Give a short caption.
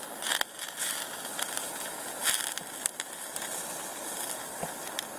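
Sausages sizzling on the wire mesh of a Uniflame mini roaster over a gas canister stove, with the burner's steady hiss and a few sharp clicks as chopsticks turn the sausages on the grill.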